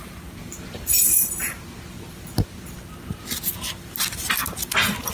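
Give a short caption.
Small dog's collar tags jingling briefly and claws clicking on a hardwood floor.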